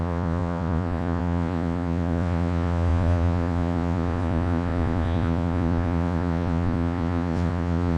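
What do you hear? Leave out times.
Steady road traffic noise from a city street.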